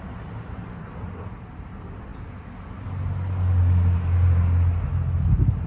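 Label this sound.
vehicle engine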